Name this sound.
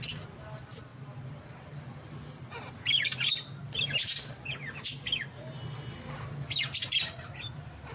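bird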